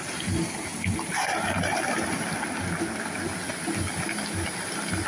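Barramundi splashing and churning at the pond surface as they take thrown feed, with one louder splash about a second in and small scattered plops.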